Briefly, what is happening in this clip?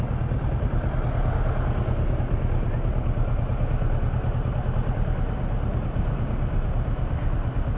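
Kawasaki Versys 650's parallel-twin engine running steadily at low speed, its pitch shifting slightly now and then, with the noise of surrounding road traffic.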